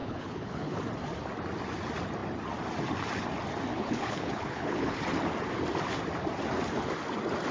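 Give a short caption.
Shallow river running over rocks, with people wading through it.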